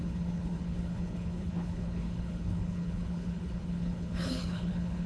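Steady low mechanical hum of household equipment, with a short sharp noise about four and a half seconds in.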